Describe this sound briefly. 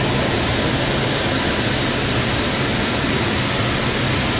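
Steady running noise of a Central Link light rail car at speed, heard from inside the cabin: an even rushing rumble of wheels on rail and air.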